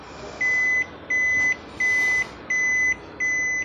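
Toshiba e-Studio copier beeping five times, evenly spaced, in one steady high tone. The beeps are its alarm for service call C260, a fault that the technician traces mostly to the camera (CCD) board.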